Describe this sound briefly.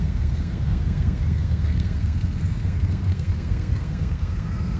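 Engines of classic cars, pickups and hot rods running at low speed as they creep past one after another in a line, a steady deep engine rumble.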